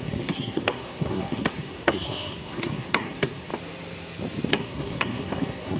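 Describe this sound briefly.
Steel cleaver chopping fish into steaks on a wooden chopping block.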